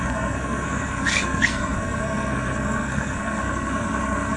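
Boat's outboard motor idling steadily. Two short rising chirps come through about one and a half seconds in.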